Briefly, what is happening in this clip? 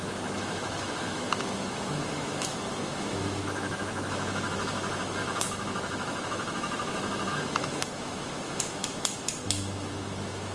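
Small plastic clicks and taps from a Puregon injection pen being handled as a new cartridge is loaded.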